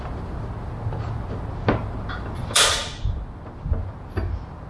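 Workshop handling sounds: a sharp click a little under two seconds in, then a short scraping rush about a second later, with a few fainter taps over a low background rumble.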